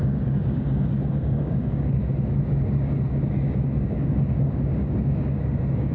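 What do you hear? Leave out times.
Tokaido Shinkansen train running at speed, heard from inside the passenger car: a steady low rumble of running noise.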